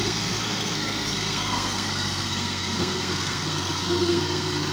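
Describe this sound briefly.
Farm tractor diesel engines running steadily while a tractor tows a loaded soil trolley.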